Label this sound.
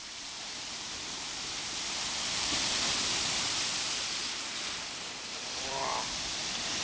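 sea waves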